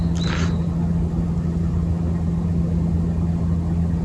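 A steady low mechanical hum, like an engine or motor running, continues throughout. A short high bird chirp sounds about half a second in.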